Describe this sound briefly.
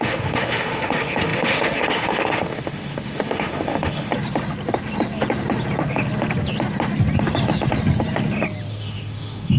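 Spinning fishing reel being cranked to wind nylon line onto its spool: a fast, even run of clicks from the turning reel.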